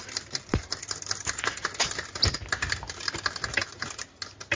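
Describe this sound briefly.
Thin plastic stirrer clicking and tapping quickly against the inside of a small plastic sample cup as a semen sample is stirred.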